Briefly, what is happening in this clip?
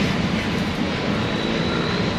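A steady low rumble of background noise, with a few faint light clicks.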